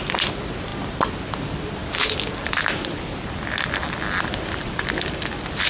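Irregular crinkles, crackles and sharp clicks from a plastic piping bag being squeezed, as clear slime with small beads is pushed out of it; the sharpest click comes about half a second in.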